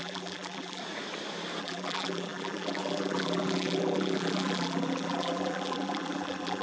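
A motor vehicle passes, its engine hum swelling to a peak about four seconds in and then easing off. A steady high hiss runs underneath, with a few faint clicks.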